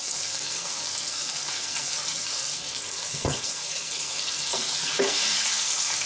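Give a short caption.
Batter-coated chicken deep-frying in hot oil, a steady sizzle, with four sharp clicks of metal tongs knocking the pan as the pieces are lifted out.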